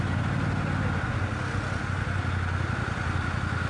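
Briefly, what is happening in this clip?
Off-road 4x4 engines running steadily.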